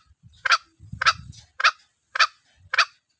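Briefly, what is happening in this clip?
Green junglefowl calls from a hunting lure recording.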